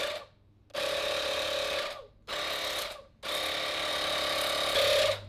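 Cordless Ozito air blower with a thin nozzle, its motor running with a steady whine in several bursts of one to two seconds with brief stops between, blowing metal filings out of a cut enclosure.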